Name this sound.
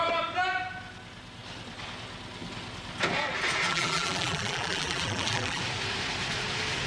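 truck engine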